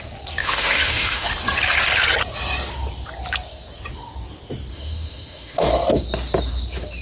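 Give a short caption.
Birds chirping and calling.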